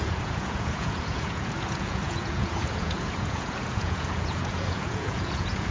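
Shallow river water flowing steadily over rocks, a constant rush with a low rumble underneath.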